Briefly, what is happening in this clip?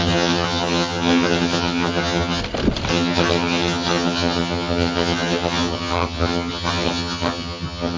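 Mountain bike riding down a rocky dirt trail: the tyres run over dirt and rock, and the bike rattles and knocks over the bumps.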